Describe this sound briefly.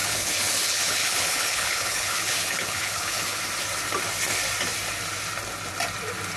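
Half a cup of water just poured into a pan of fried onions and spice paste in hot mustard oil, sizzling steadily and easing a little as it settles. A steel spatula stirring, with a few light scrapes and clinks against the pan.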